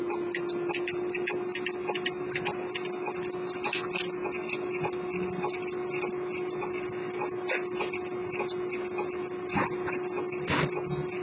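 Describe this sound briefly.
Antique Swiss ultra-thin pocket watch (1840–1865) ticking, a quick, even train of light ticks from its balance and escapement.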